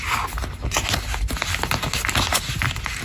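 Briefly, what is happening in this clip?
Clear plastic binder pocket pages rustling and crinkling as photocards are slid into the pockets, with a run of small clicks and taps.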